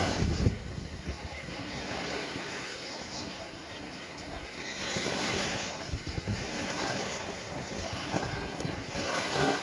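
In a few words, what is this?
waves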